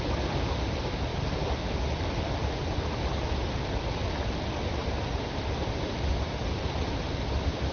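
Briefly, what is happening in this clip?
A waterfall's steady rushing noise, even and unbroken.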